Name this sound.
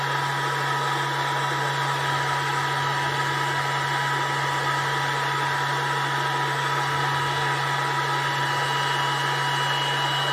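blower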